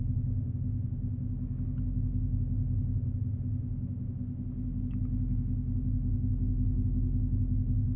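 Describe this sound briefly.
Car engine idling, heard from inside the cabin: a steady low rumble that swells and eases slowly in loudness.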